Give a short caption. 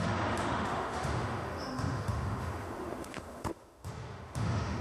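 Volleyball rally in a gym.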